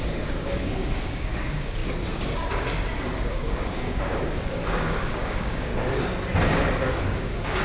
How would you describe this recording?
In the hotel lobby, Binaural recording, Zoom H6+ Soundman OKM II